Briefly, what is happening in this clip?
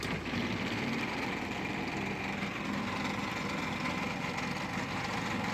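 Excavator-mounted hydraulic vibratory pile hammer switching on abruptly and running steadily, shaking a steel pile down into the riverbed, with the excavator's diesel engine working under load.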